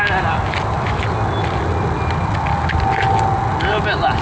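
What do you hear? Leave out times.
Sneaker footsteps on an asphalt court at a walking pace, as short irregular scuffs and taps over a steady low outdoor rumble.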